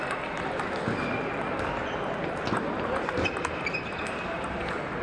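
Table tennis hall ambience: scattered sharp clicks of balls striking tables and bats, over a steady murmur of voices, with a few short high squeaks.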